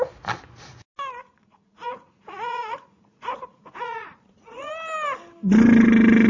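A toddler's last sobs, then a newborn baby crying in short wails, about six in a row, each rising and falling in pitch. About five seconds in, a loud steady buzzing hum starts abruptly and is the loudest sound.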